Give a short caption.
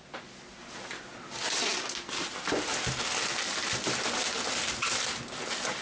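Bubble wrap being handled and pulled off a package by hand.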